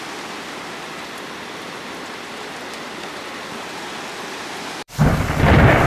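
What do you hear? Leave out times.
Heavy rain pouring down, a steady hiss.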